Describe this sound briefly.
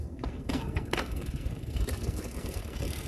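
Mountain bike riding across a bare sandstone slab, its tyres rolling over the rock with scattered clicks, over a steady low rumble.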